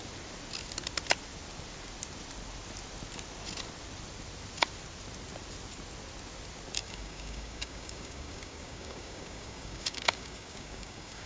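Knife carving a wooden stick by hand: light cutting and scraping on the wood, with a few sharp clicks spaced several seconds apart.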